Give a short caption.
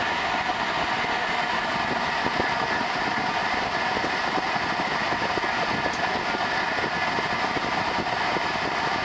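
Passenger train running at speed, heard from inside the carriage: a steady rushing noise with rumble.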